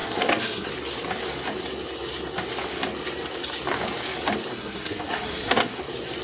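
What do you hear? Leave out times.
Wet squelching, splatting and dripping as handfuls of grated coconut soaked in water are squeezed and kneaded to press out coconut milk, at an irregular pace over a steady low hum.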